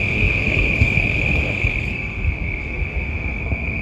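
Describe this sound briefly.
Crickets chirring in one steady, high-pitched trill, over a faint low background rumble.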